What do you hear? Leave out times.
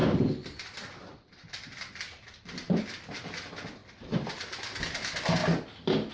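Plastic 3x3 speed cubes being turned rapidly by hand.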